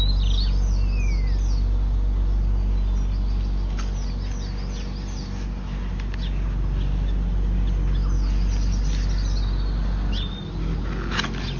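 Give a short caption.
Steady low hum with birds chirping on and off throughout.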